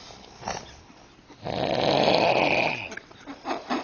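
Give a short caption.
A man snoring in his sleep.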